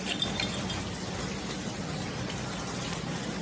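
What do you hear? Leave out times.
Fork and knife clinking against a ceramic dessert plate.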